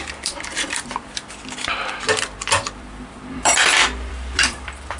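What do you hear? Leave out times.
A workbench electrical tool's motor hums steadily.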